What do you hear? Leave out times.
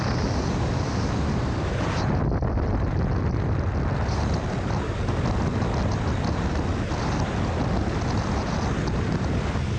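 Wind rush on the microphone over the steady drone of a KTM 390 Adventure's single-cylinder engine, cruising at a constant highway speed of about 110 km/h.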